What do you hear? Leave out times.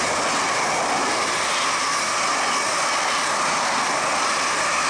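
An intercity train led by a driving van trailer approaches and passes through the station at speed. A steady high whine is heard as it comes up the line.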